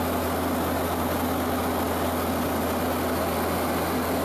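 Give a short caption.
Propeller engines of a seaplane in flight, a steady, unchanging drone heard from inside the cabin.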